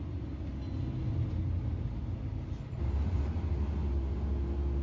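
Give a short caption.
Inter-city bus under way, heard from the passenger cabin: a steady deep road rumble with the engine tone slowly rising and falling as the bus speeds up and slows.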